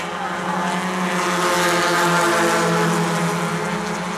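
A pack of small import race cars, Hondas among them, running hard together around a paved oval, their engines forming a steady, many-pitched drone. The engine sound swells slightly about two to three seconds in as the cars come closest.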